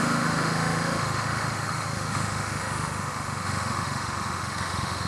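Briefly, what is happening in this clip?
Royal Enfield 500 Electra X's single-cylinder four-stroke engine running on the road, the revs climbing in a gear and dropping back sharply at a gear change, several times over.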